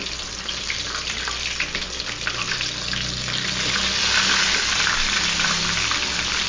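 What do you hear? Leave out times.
Flour-coated chicken pieces shallow-frying in hot oil in a wok on medium heat.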